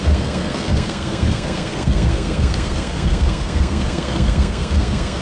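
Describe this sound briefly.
Heavy rain pouring steadily, with a low rumble underneath throughout.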